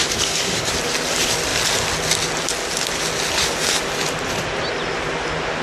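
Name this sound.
plastic packaging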